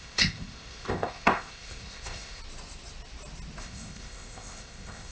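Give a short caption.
Screwdriver working the screws of a plasma TV's power board against its metal chassis.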